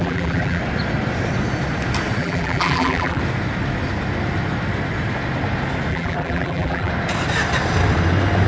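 Steady low rumble of motor-vehicle engine noise, with a brief louder sound about two and a half seconds in, growing louder near the end.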